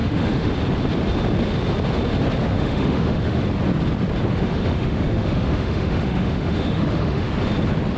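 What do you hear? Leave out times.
Steady road noise of a car driving: tyres and wind in a continuous rumble, with a faint high whine at times.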